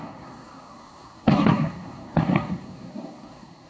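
Aerial firework shells bursting: four sharp bangs in two close pairs, about one and a half seconds in and again a second later, each trailing off in a rolling rumble.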